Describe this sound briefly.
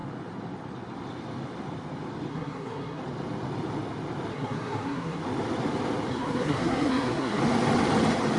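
A container freight train hauled by a JR Freight EF210 electric locomotive crosses a railway bridge, its wheels rumbling on the rails.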